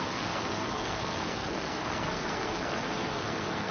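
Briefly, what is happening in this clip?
Powered parachute's engine and pusher propeller running steadily in flight, heard loud from the pilot's seat: an even, unbroken engine drone with steady tones under a dense rushing noise.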